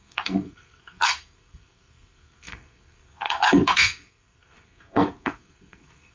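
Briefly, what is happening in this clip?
Clicks and knocks of a Byrna HD air pistol's polymer frame and small parts being handled and fitted together during reassembly. There are about half a dozen separate sharp clicks, two of them short clusters of quick knocks, with quiet gaps between.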